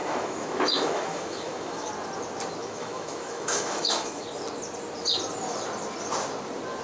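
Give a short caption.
A bird chirping.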